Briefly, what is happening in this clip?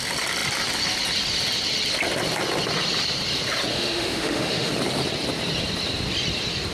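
Skateboard on concrete: sharp clacks of the board against the ground and wheels rolling.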